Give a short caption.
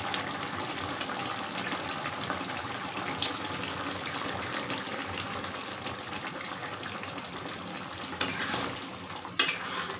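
Chicken curry gravy simmering in a kadai.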